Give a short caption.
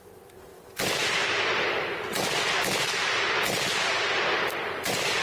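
RPK light machine gun in 7.62×39 mm firing single shots.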